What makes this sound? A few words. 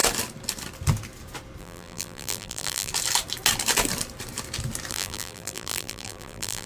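card pack wrapper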